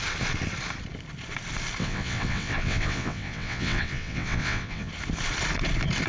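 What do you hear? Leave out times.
Skis carving and scraping over packed snow in a fast downhill run, with wind rushing over the camera microphone.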